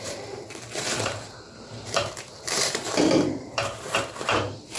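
Plastic cling film crinkling as it is pulled by hand off a set dessert in a pan, in irregular crackles that come and go, louder in the second half.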